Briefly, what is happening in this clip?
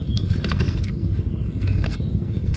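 Water splashing and slapping inside a bamboo fish trap as fish stir in it, over a steady low motor hum.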